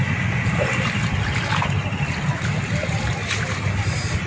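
River water trickling and sloshing as a fishing net is gathered and hauled through it by hand, over a steady low rumble.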